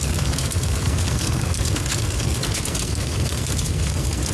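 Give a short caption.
Burning wood fire: a steady low rumble of the blaze with frequent sharp crackles and spitting from the burning wood.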